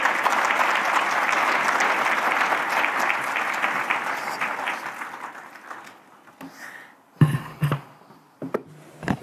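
Audience applause in a large conference hall, dying away after about six seconds. Then a few sharp thumps and knocks, as the speaker handles the podium microphone.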